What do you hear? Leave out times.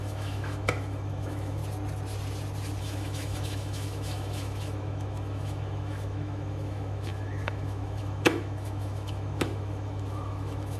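Hands handling and shaping soft yeast pizza dough into balls: faint dough and flour handling noise with a few sharp taps.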